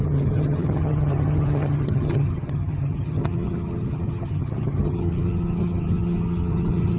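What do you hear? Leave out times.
Engine of a Westland open car under way, heard from the cabin with wind and road noise. The engine note rises as it accelerates and drops at each gear change or lift-off.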